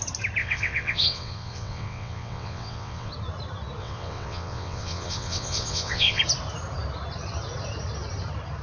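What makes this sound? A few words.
nightingale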